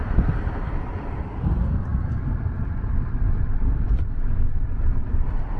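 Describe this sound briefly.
Road noise heard from inside a moving car: a steady low rumble of tyres and engine.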